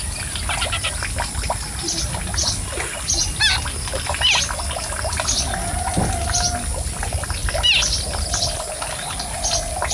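A few sharp, sweeping chirps from a spiny babbler fledgling, the loudest about seven and a half seconds in, over a steady high hiss and light rustling in the grass.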